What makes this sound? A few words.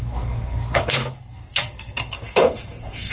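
cooking pot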